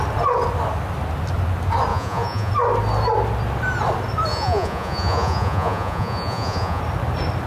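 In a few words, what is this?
dog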